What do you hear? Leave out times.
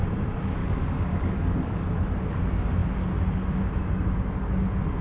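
Steady low rumble and hum inside a moving Emirates Air Line cable car gondola travelling along its cable.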